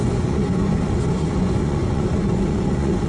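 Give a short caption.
Steady low mechanical hum, with a few faint clicks and taps of a metal spatula against a plastic weigh boat as powder is spooned onto an analytical balance.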